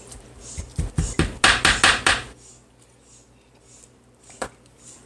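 A slotted metal spatula chopping down through a baked casserole and knocking against the bottom of a stainless steel skillet: a quick run of about seven sharp strikes, then a single lighter knock a couple of seconds later.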